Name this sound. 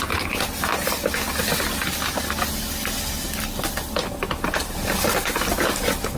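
packaging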